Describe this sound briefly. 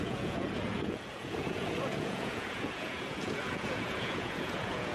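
Steady wind noise on the microphone over indistinct voices of people talking.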